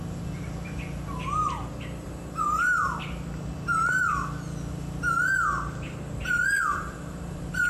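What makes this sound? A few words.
animal call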